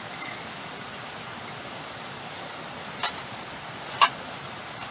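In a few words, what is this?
cups clinking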